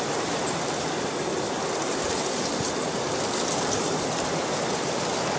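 Steady rush of wind, an even hiss with no gusts or breaks.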